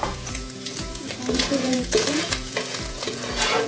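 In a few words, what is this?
frying egg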